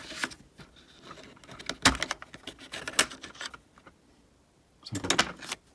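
Plastic and metal clicks and knocks from a car door latch and lock actuator assembly being handled and turned over on a workbench, in three short clattering bursts: near the start, from about two seconds in, and about five seconds in.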